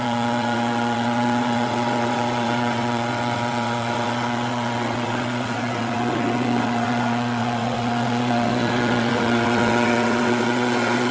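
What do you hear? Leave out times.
Gas backpack leaf blower running steadily at a constant speed, blowing water off a freshly washed car to dry it.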